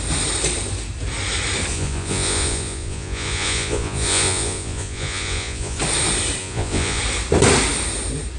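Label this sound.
breathing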